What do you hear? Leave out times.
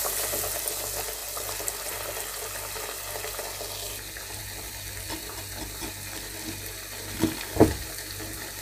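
Breaded chicken pieces frying in hot oil in a pan. A quiet steady sizzle runs first.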